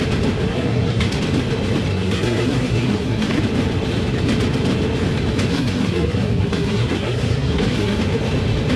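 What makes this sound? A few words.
freight train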